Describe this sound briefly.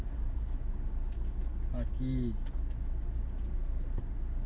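Troller 4x4 driving through town streets, its engine and road noise heard from inside the cabin as a steady low drone.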